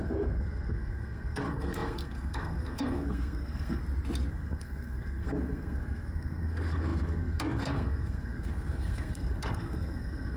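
Irregular light clicks and taps of metal tongs and a knife against a plastic cutting board and the grill's grate as food and tortillas are moved, over a low steady hum.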